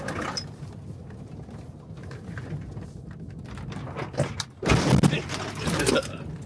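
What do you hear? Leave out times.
In-cabin noise of the electric Ford F-150 Lightning Switchgear driven hard on a muddy dirt track: tyre and chassis noise with clods of mud striking the body.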